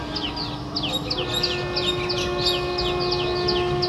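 A bird calling in a fast, regular series of short falling chirps, about three or four a second, over a steady low hum that steps up slightly in pitch about a second in.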